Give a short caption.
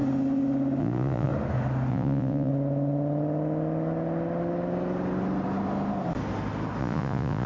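Performance car engines accelerating hard, the engine note climbing and dropping back at each gear change as cars drive past.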